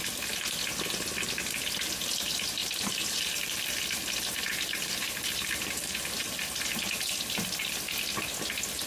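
Hot oil sizzling with dense fine crackling around meat-stuffed tofu pieces frying in a wok, the tofu crisp and the pork filling cooked through.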